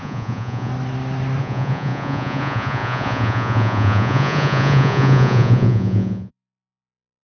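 Opel Corsa rally car's engine pulling hard as the car approaches, growing steadily louder. Its revs dip briefly and climb again about four seconds in. The sound cuts off suddenly about six and a half seconds in.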